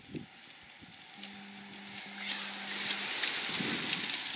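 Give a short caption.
A small bunch of racing bicycles passing close by.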